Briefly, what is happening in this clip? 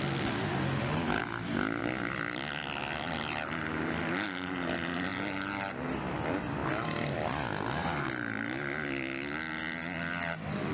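MX1-class motocross bike engines revving hard as the riders race, the pitch rising and falling over and over with throttle and gear changes.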